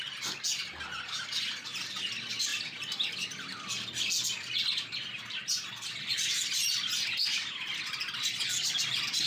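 A dense chorus of small birds chirping and calling, many short high calls overlapping without a break.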